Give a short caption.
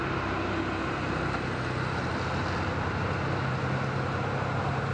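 Street traffic.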